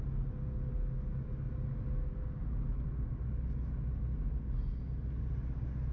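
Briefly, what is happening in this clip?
Ford Shelby GT350's 5.2-litre Voodoo flat-plane-crank V8 running while the car is driven.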